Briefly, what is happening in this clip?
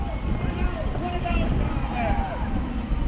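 Steady wind rush on a racing cyclist's camera microphone inside a fast-moving criterium bunch, with spectators' shouts and cheers from the barriers heard over it throughout.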